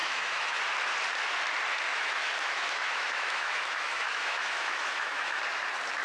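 Audience applauding: many people clapping steadily together, easing off slightly near the end.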